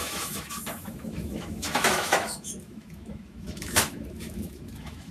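Handling noise from a shop light fixture being unpacked: scraping and rustling of the fixture and its packaging, with a sharp click about three and a half seconds in.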